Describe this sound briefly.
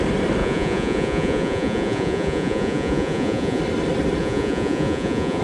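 Steady rushing noise of the burner under a large street-vendor wok.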